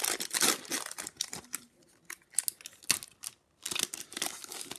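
Foil wrapper of a Fleer Ultra hockey card pack being torn open and crinkled in the hands: dense crackling for the first second and a half, then scattered crackles, with another spell of crinkling near the end.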